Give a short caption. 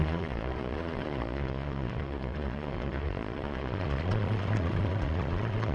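Steady rain falling, an even hiss.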